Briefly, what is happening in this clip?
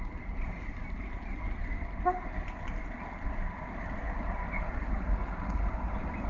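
Electric locomotive hauling a freight train of covered wagons, approaching and passing.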